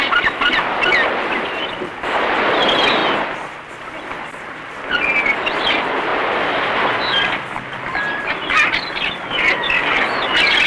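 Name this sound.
bird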